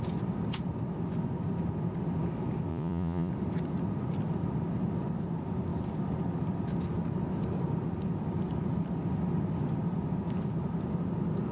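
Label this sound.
airliner cabin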